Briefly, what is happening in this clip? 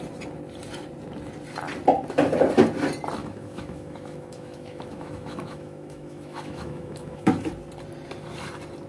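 A hand mixing small whole shorputi fish with turmeric and salt in a stainless steel bowl.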